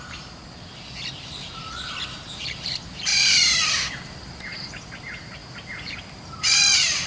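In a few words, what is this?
oriole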